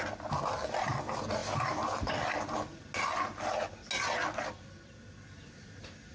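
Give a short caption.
Metal spatula stirring chicken pieces through tomato gravy in a metal pot, with irregular scrapes against the pot's sides. The gravy sizzles.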